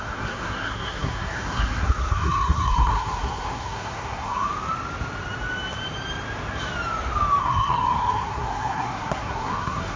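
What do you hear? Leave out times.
Police siren in a slow wail. Each cycle jumps up, climbs to a peak.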